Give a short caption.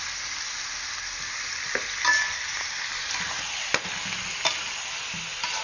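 Ground spice paste frying in hot oil in a wok.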